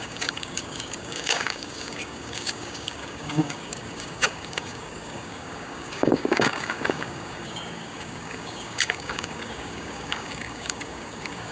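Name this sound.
insect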